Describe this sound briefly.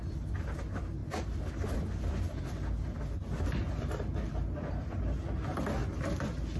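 Inflated latex balloons being handled and tied into a cluster: rubbing and light tapping.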